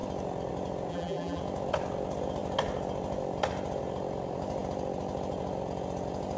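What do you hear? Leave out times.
Two-stroke chainsaw idling steadily.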